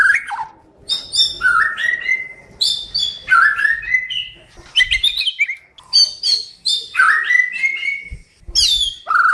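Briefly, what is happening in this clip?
White-crowned shama (the Bornean murai batu) singing continuously: phrases of quick, rapidly repeated chattering notes alternate with clear whistles that slide upward, with short pauses between phrases.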